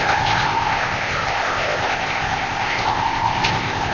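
Crowd cheering and applauding steadily, with several long held cries over the clapping.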